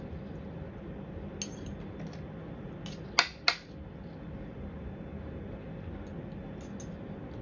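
Metal fork clinking against a plate and serving utensil: a few short sharp clinks, the two loudest close together about halfway through, over steady room noise.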